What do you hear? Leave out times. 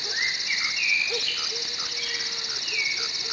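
Nature ambience of animal sounds: a steady, fast-pulsing insect chorus, with frogs calling in short repeated notes and birds calling in gliding notes over it.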